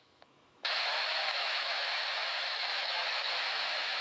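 Handheld airband scanner speakers giving a short burst of static at the start, then from about a second in a loud, steady hiss of radio static with no voice: the squelch opened by a transmission that carries no speech.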